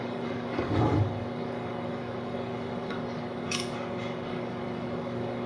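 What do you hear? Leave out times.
Steady electrical hum of a microwave oven running while it heats plastisol. Over it come a few knocks and clatters of wood being handled on a wooden mould-clamping jig.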